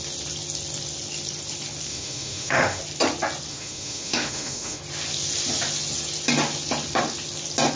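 Butter frying in a kadai with dried red chillies and cumin seeds, a steady sizzling hiss that grows louder about five and a half seconds in. From about two and a half seconds in, a spatula knocks and scrapes against the pan in a string of sharp clicks as the spices are stirred.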